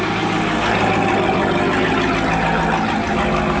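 Chevrolet Corvette C6 Z06's 7.0-litre LS7 V8 idling steadily after a cold start, a low, even drone.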